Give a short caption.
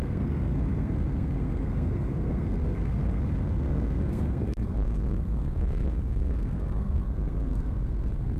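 Jet airliner cabin noise at a window seat beside the engine, in flight at low altitude.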